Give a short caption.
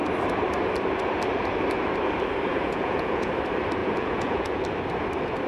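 Jet engines of an Airbus A330 airliner running as it rolls along the runway: a steady, even rumble with no rise or fall.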